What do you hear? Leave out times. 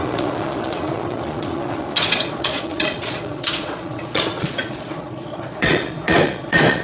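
Blacksmith's hand hammer striking a red-hot steel poker bar on an anvil: a few light taps.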